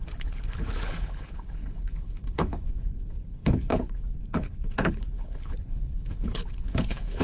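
Steady low wind rumble on the microphone, and a string of sharp splashes and knocks as a conger eel is handled at the side of a small boat and lifted out of the water.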